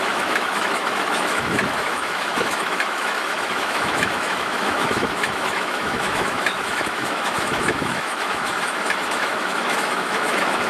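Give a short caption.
Tractor-driven small round straw baler running, its engine and chain drives making a steady mechanical clatter with faint regular ticking.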